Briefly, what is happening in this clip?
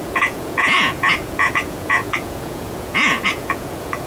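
Seabird calls from several spliced recordings.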